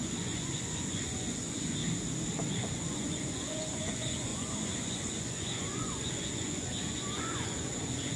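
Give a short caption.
Evening insects keep up a steady high-pitched drone.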